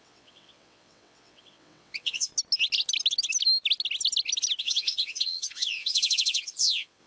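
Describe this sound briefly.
European goldfinch singing in three bursts of rapid, high twittering. The first is short.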